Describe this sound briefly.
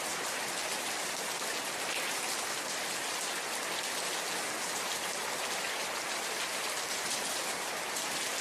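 Rain falling steadily.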